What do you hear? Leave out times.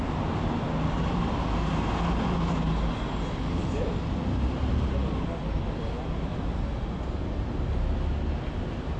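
City street traffic.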